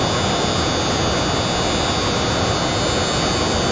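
Steady background hiss and hum of the arena, with no distinct events.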